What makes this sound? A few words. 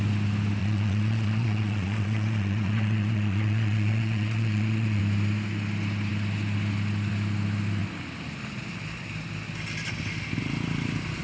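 motorcycle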